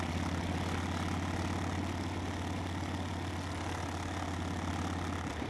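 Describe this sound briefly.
Motorcycle engine running steadily while riding, a low drone under a broad rushing noise of wind and road.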